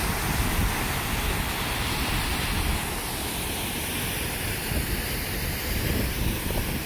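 Waterfall on a mountain creek: whitewater cascading over granite ledges in a loud, steady rush, a little quieter from about two and a half seconds in.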